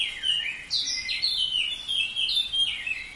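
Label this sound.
bird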